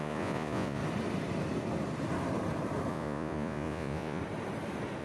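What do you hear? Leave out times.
Ocean surf washing on the beach, a steady rushing noise, with wind buffeting the microphone.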